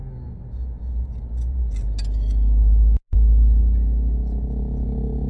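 Deep vehicle rumble heard from inside a car, building to its loudest about two and a half seconds in, breaking off for an instant, then slowly easing. A few light clinks of a spoon on a plate come about one and a half seconds in.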